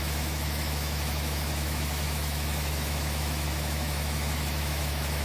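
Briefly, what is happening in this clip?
Large log band sawmill running: a steady, loud machine drone with a low hum and a constant hiss, unchanging throughout.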